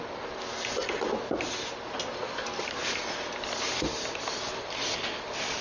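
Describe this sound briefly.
Metal hand plane being worked along the side of a dovetailed wooden drawer, a steady scraping of the sole and blade on the wood with occasional sharp knocks. The drawer side is being trimmed to fit its opening.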